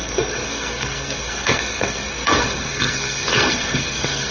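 Wooden spatula stirring and turning glazed sweet potato slices in a stone-coated wok, with several sharp knocks and scrapes against the pan over a light sizzle.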